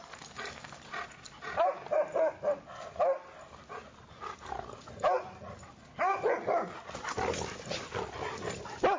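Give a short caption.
Several dogs playing together, barking and yipping in short calls that come in quick clusters throughout.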